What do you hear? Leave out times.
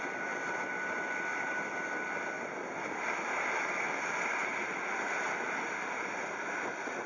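A Boeing 777-200ER's twin General Electric GE90 turbofans running at taxi power.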